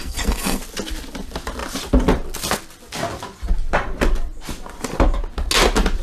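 Hands unwrapping and unboxing a Panini Immaculate Collection trading-card box: plastic shrink-wrap crinkling and tearing, cardboard sliding and scraping, and light knocks as the inner boxes are lifted out and set down.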